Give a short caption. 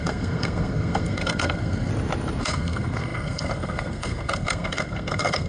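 Plastic toy bus handled and turned over by hand: scattered clicks and taps of hard plastic.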